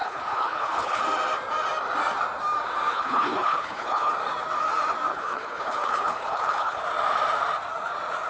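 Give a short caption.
A flock of white layer hens calling and clucking continuously in a busy overlapping chatter, with a few faint scrapes and clicks.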